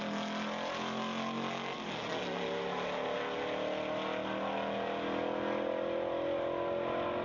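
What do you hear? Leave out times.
Drag-racing V8 muscle cars.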